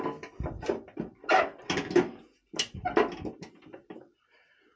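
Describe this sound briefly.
Sheet-metal boiler jacket panel being handled and fitted back on top of an oil boiler: irregular knocks, clunks and scrapes of thin metal.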